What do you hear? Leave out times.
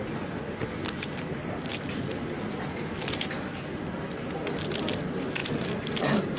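Irregular plastic clicking of a Pyraminx puzzle being turned by hand.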